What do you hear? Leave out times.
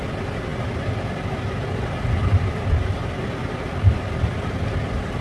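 Napa cabbage leaves being handled and set down on a wooden cutting board.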